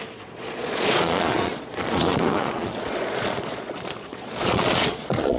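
Rustling and scuffing of handled camping gear, coming in three or four short swells.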